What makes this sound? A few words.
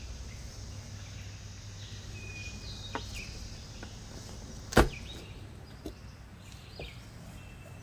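birds, cutting board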